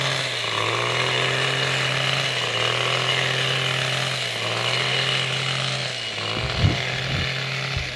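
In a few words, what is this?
small engine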